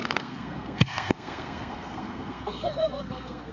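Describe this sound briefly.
Fireworks exploding overhead in about five sharp bangs.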